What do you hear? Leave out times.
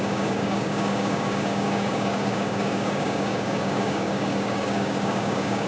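A steady machine hum with a low held tone, of the kind a fan or air conditioner makes, runs without change.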